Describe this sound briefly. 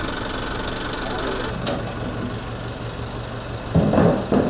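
Street sound: a vehicle engine running under a steady traffic hum.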